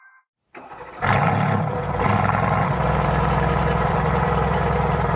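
A car engine cold-starting: a brief crank, the engine catches about a second in with a rev flare, then settles into a steady idle.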